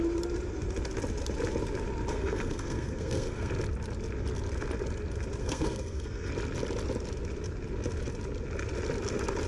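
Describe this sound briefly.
Steady rumble of a Langfeite L8S electric scooter riding over rough off-road ground, tyre and wind noise on the microphone.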